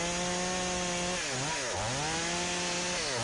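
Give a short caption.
Stihl MS 382 two-stroke chainsaw cutting lengthwise along a log, held at high revs under load for long stretches, its pitch sagging and swinging back up each time the bar is eased or repositioned.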